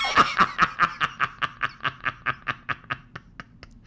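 A man laughing: a long run of quick, even 'ha' pulses, about six a second, that grow fainter and die away about three and a half seconds in.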